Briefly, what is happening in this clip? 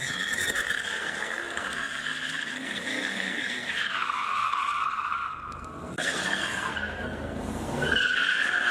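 Car tyres squealing as a car spins donuts and drifts.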